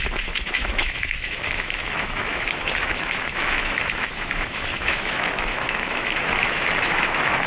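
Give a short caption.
Mountain bike tyres rolling over a loose gravel track: a steady crackling crunch with many small clicks of stones.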